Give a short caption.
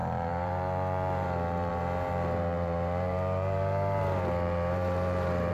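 Backpack brush cutter's small engine running at high speed while cutting grass. Its pitch wavers up and down throughout.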